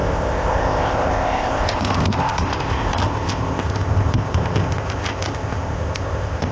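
Scattered sharp clicks and taps, mostly through the middle, as a cat paws at a string toy against a wooden deck railing. A steady low rumble lies under them.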